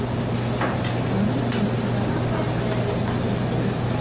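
Burger patties and French toast frying in stainless steel pans, a steady sizzle with a few light clicks about a second in.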